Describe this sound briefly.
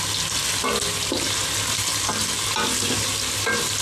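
Pale sliced onions sizzling in hot oil in a metal pot, stirred with a wooden spatula that knocks sharply against the pot about half a dozen times over the steady hiss of the frying.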